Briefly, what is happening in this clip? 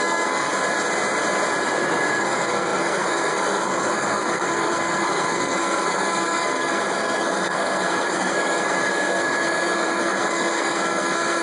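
Taiyo Seiki 4T lathe running: a steady mechanical hum from the motor and headstock gearing.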